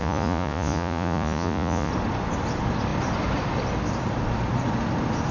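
A small bird chirping over and over in short high notes, about two a second, over a steady background of outdoor noise. A single short thump near the end.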